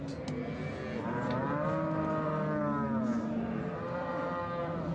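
Cattle mooing: two long moos, the first starting about a second in and the second following close behind, each rising and then falling in pitch, with more lowing from other cattle underneath.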